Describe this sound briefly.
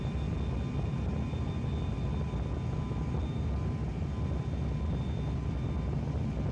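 Cabin noise inside an ATR 72-500 turboprop airliner on descent: a steady low rumble from its Pratt & Whitney PW127 turboprop engines and propellers, with a few thin steady tones above it.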